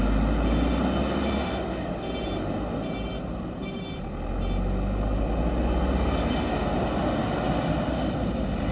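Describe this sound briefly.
JCB 3DX Super backhoe loader's diesel engine working under load, its level rising and falling as the machine pushes earth.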